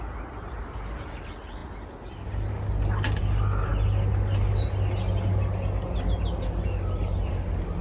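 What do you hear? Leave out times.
Small songbirds singing in short, repeated high chirping phrases over a low rumble.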